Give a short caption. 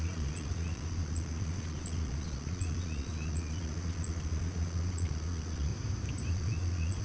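Outdoor ambience: birds calling now and then.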